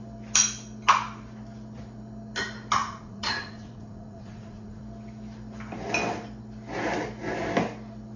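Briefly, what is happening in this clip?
Small glass prep bowls knocking and clinking against a wooden countertop and the mixing bowl.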